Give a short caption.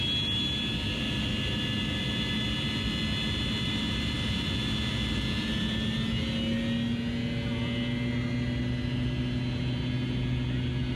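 McDonnell Douglas MD-88's rear-mounted Pratt & Whitney JT8D turbofans running at takeoff thrust, heard from the cabin: a loud roar with high whining tones.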